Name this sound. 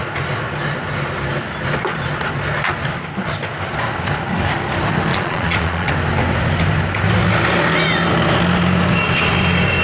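vehicle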